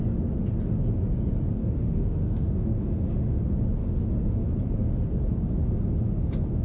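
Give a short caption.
Steady low rumble of a Boeing 787-9's engines and airflow heard from inside the passenger cabin, with a few faint clicks.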